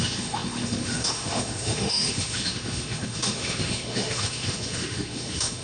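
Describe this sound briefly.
Reef aquarium water trickling and splashing, with scattered drips and a low steady hum.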